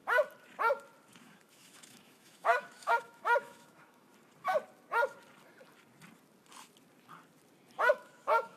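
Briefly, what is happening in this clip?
A dog barking at a decoy in quick runs of two to five barks, with short pauses between the runs.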